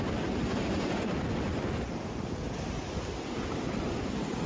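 Ocean surf breaking and washing up the beach in a steady rush, with wind gusting on the microphone; the level drops a little about two seconds in.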